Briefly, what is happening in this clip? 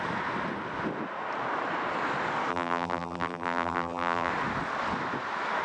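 Jet engine noise from a landing British Airways Boeing 777-200ER with Rolls-Royce Trent engines, heard as a steady rushing roar through touchdown and rollout that swells and eases several times. Wind buffets the microphone.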